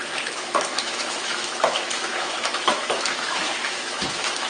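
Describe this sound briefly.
Thick coriander chicken gravy simmering and bubbling in a pan, with scattered small pops and the scrape of a wooden spatula stirring it. The chicken is cooking in its own juices, with no water added.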